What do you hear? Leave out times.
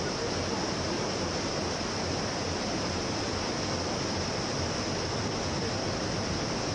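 Steady rushing noise of river water over rapids, unbroken throughout, with a bright high hiss over it.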